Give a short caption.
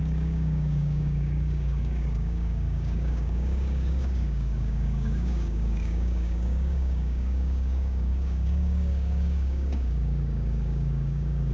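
Polaris RZR XP Turbo S side-by-side's turbocharged twin-cylinder engine running under light throttle at low speed, heard from inside the cab as a steady drone whose pitch rises and falls slightly with the throttle.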